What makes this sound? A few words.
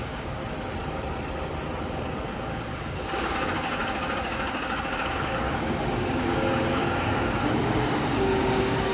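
forklift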